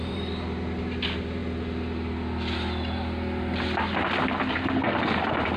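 A machine's steady low hum, joined about four seconds in by a dense run of sharp knocks and clatter that gets louder.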